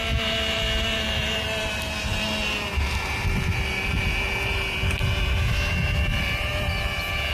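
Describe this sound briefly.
Cox .049 Tee Dee two-stroke glow engine of a SIG Herr Star Cruiser model airplane in flight.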